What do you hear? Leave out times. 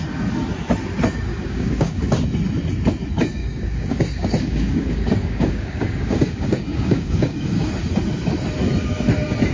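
Passenger train running close past at speed: a loud rumble with repeated wheel knocks over the rail joints (clickety-clack) and a sustained horn tone during the pass.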